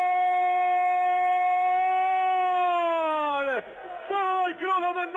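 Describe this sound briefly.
Argentine radio football commentator's long goal cry.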